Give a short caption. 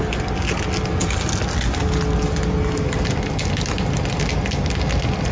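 Low, steady rumble of roadside traffic, with many small crackling, crinkling clicks of plastic packaging being handled throughout.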